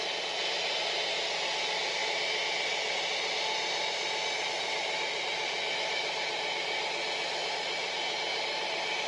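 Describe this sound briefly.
Compact tractor's diesel engine idling steadily.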